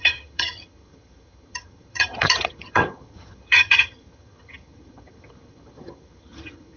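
Spatula clinking against a plate and a pan as vegetables are scraped in, then two heavy knocks about 2.3 and 3 seconds in as the camera topples onto the stove, followed by a couple of sharper clinks.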